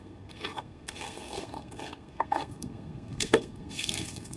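Dry twigs, leaves and ash crunching and crackling as they are handled and laid over the buried eggs, in scattered short clicks and crunches, with a sharper snap about three and a half seconds in. By the end a small wood fire is burning on top.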